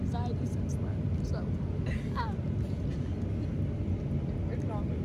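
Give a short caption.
Steady, loud low rumble of jet engines and rushing air, heard inside an airliner cabin.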